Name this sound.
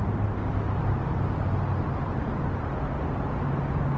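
ambient noise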